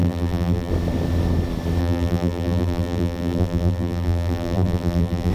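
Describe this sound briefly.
Blade 350 QX quadcopter's four brushless motors and propellers start at once with a loud hum.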